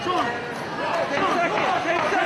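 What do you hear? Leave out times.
Cageside crowd in a gym hall shouting and yelling, many voices overlapping through an MMA bout.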